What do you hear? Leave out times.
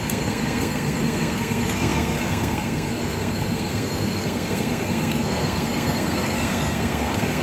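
Rajdhani Express coaches running at speed on the track.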